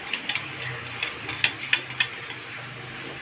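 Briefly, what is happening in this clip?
Ground spice paste sizzling as it fries in oil in a wok, stirred with a metal spatula that scrapes and clicks against the pan.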